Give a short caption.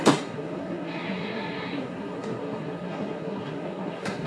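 Inside a JR Kyushu 811 series electric train car just after the closing-doors announcement.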